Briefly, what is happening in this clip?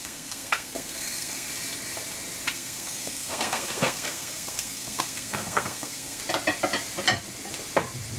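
Eggs frying in oil in a skillet, a steady sizzle.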